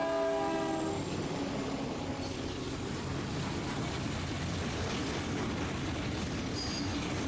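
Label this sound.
freight train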